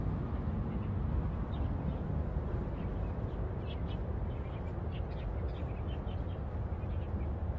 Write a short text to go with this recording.
Birds singing, Traffic Sound, Rode NT4+Zoom H4n